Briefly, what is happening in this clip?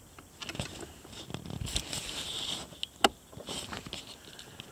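1935 Buick sedan street rod's engine on a cold start: clicks and rustling.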